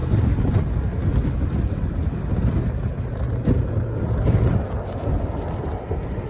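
Yamaha Smax scooter on the move: wind buffeting the microphone as a deep, uneven rumble over the scooter's engine and road noise. The rumble eases somewhat near the end.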